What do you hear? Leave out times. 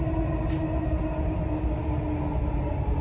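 Dubai Metro train running at speed, heard from inside the carriage: a steady low rumble with a steady multi-tone whine over it.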